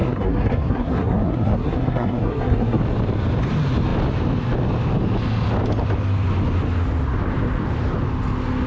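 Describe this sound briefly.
Motorcycle riding at freeway speed: loud, steady wind rushing over the microphone, with engine, tyre and traffic noise underneath.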